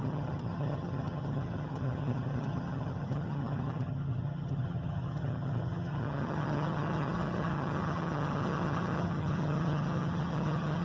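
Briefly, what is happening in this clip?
Old pickup truck's engine heard from inside the cab while accelerating.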